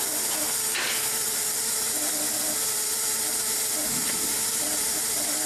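Steady hiss of carbon dioxide gas venting as a multi-layer foil sample bag is pressed to purge it empty, with a short crinkle of the bag about half a second in.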